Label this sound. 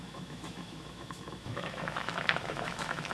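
boiling water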